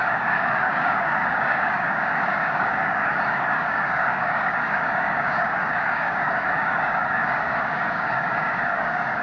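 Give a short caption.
A vast flock of snow geese calling all at once, a dense, steady din of countless overlapping honks with no single call standing out.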